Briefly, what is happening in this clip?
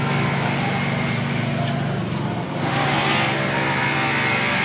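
A motor vehicle engine running.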